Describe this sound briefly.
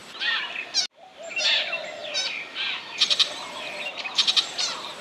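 Burmese shrike calling, as played for a bird-lure recording: bursts of harsh, rapid rattling chatter.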